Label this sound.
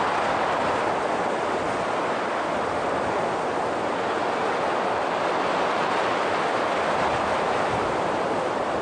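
noise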